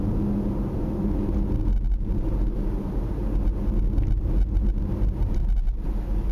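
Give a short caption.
A moving car's steady engine and road noise heard from inside the cabin: a low, even rumble with a faint hum.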